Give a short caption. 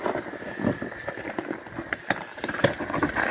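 Jeep Wrangler Rubicon crawling over rocks.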